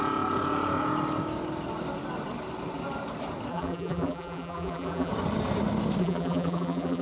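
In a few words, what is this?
truck engine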